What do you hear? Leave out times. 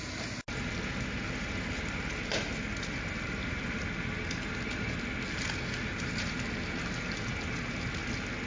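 Food sizzling in olive oil in a stainless steel pan.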